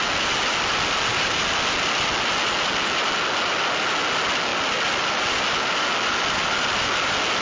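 Porsche 911 at speed on a track, heard from a camera on its rear wing: loud, steady wind rush over the microphone, with a faint steady tone running through it.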